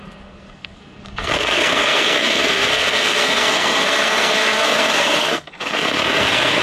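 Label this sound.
chainsaw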